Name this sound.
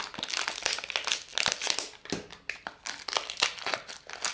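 foil wrapper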